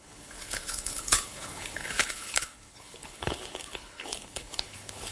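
Biting and chewing of chocolate snacks made with mealworms and sprinkles: scattered crisp crunches and small clicks of mouth sounds.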